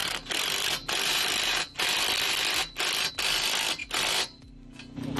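Cordless impact driver tightening a nut onto a bolt through a wooden 2x6 into a steel conduit greenhouse hoop. Its impact mechanism hammers in about seven short rattling bursts with brief pauses, then stops. Near the end the motor hums steadily as it spins freely.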